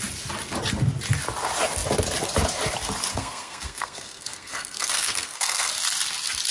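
Hands rubbing and pressing a diamond painting canvas flat, its clear plastic cover film crinkling, with the crinkling louder and brighter in the last few seconds. Sounds from the dog, which is unhappy, are also in the mix.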